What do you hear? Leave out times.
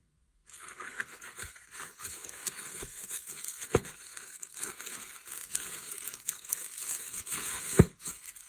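Thin plastic packaging sheet crinkling and rustling as it is handled and pulled out of a cardboard box, with a couple of sharper snaps.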